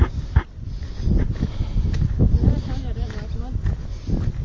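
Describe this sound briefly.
Boots trudging through thick, sticky flood mud, a run of irregular dull steps and crunches.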